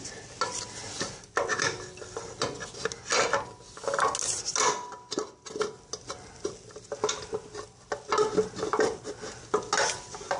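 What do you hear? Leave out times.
Irregular metallic clinks, knocks and scrapes of the Ford 3000 tractor's power steering reservoir housing being worked by hand onto the pump over the filter.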